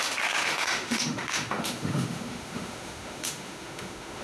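Audience applauding, the clapping thinning out and dying away about two seconds in. Quieter room noise follows, with a single sharp click a little later.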